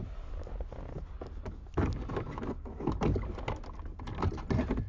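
Plastic console trim bezel and its clips clicking and knocking as the bezel is pried loose with a plastic pry tool: a run of irregular small clicks, with a few louder snaps about one and a half, two and a half and four and a half seconds in.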